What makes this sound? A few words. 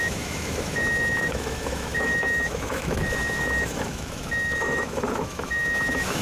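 reversing beeper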